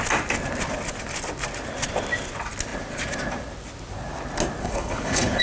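Scattered clicks and light rattles of a wall switch and its stiff wires being handled with gloved hands, with a sharper click near the end.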